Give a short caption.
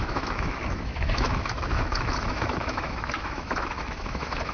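Downhill mountain bike descending a bike-park trail, heard from a helmet camera: steady wind rush over the microphone, with tyres on gravel and dirt and a constant clatter of small rattles and knocks from the bike.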